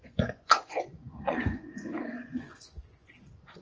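Close-miked mouth sounds of a person eating sauced noodles: sharp wet clicks and smacks in the first second, a longer slurping, chewing stretch in the middle, and quieter chewing near the end.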